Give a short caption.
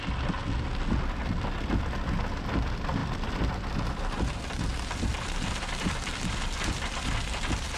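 Heavy downpour falling on a car's roof and windscreen, heard from inside the cabin, with a steady deep rumble underneath.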